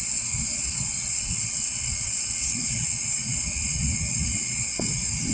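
Steady outdoor background: an even high hiss with low, uneven rumbling of wind on the microphone, and two faint clicks near the end.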